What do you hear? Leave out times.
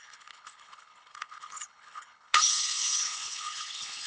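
Wooden boards and furniture being handled: scattered knocks and clatters of wood.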